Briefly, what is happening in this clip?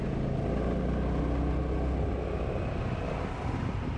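Riding a motor scooter through city traffic: the scooter's small engine running at a steady cruise, with a strong low rumble of wind on the microphone and surrounding car traffic.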